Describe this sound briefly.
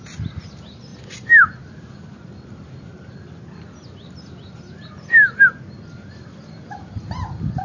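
A puppy giving short high yelps that fall in pitch.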